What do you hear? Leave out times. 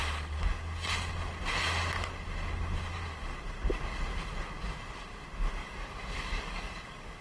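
Rushing, churning river water below a large waterfall.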